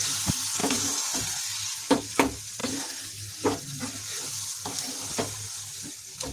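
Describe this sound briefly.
Soya chaap masala sizzling in a hot pan, the sizzle slowly dying down, while a wooden spatula stirs through the thick gravy with repeated scrapes and light knocks against the pan.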